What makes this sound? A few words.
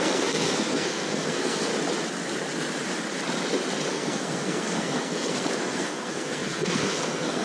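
ocean waves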